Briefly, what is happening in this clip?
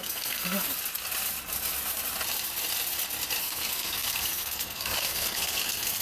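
Laughter.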